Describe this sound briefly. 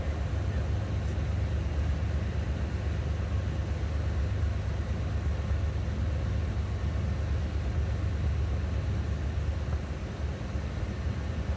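Small single-engine propeller airplane's engine and propeller droning steadily in the cockpit on final approach to a grass strip.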